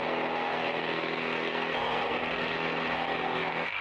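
Makita 36-volt (twin 18-volt battery) cordless reciprocating saw running flat out, its blade sawing through a thick timber beam with nails driven into it. It runs steadily under load and stops suddenly near the end as the blade breaks through and the trigger is released.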